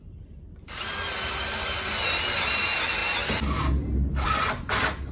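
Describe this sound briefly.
Einhell 18 V cordless drill/driver boring into hardwood in bursts with a motor whine. A short burst comes first.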